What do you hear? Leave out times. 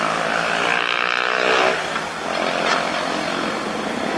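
Komatsu mini excavator's diesel engine running steadily as the machine works.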